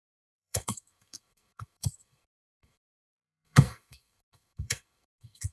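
Scattered computer keyboard and mouse clicks, single short clicks at irregular intervals with dead silence between them; the loudest comes just under four seconds in.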